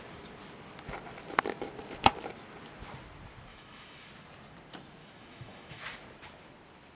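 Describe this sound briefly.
Scattered sharp clicks and knocks of things being handled while someone moves about.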